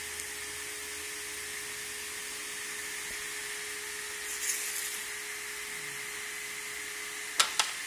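Steady hiss and hum of a pneumatic machine standing ready, with a short puff of air about four and a half seconds in. Near the end come two sharp clacks a fraction of a second apart.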